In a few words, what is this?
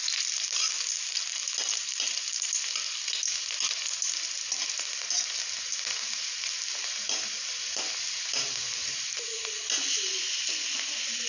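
frying food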